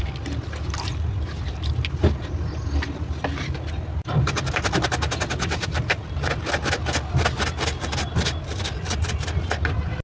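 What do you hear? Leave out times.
Kitchen knife chopping on a wooden cutting board, with scattered knocks of bowls and utensils being handled.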